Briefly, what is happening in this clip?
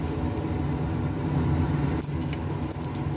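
Whole mustard seeds and a dried red chilli sizzling in hot oil in a steel kadai.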